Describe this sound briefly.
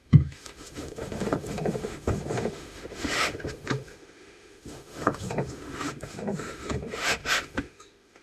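Large kitchen knife sawing through a slab of smoked bacon onto a wooden cutting board, in three spells of rasping back-and-forth strokes with small clicks.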